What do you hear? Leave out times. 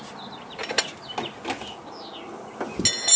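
Vacuum running steadily, pulling vacuum on the engine so the oil stays in while the drain plug is out.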